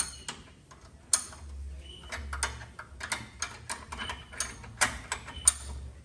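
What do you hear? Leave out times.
Irregular metallic clicks and clinks of two 19 mm combination spanners on the fittings of an in-line fuel filter as they are tightened.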